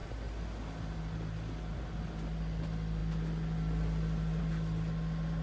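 A boat's inboard engine running steadily as a low, even hum, heard inside the enclosed wheelhouse.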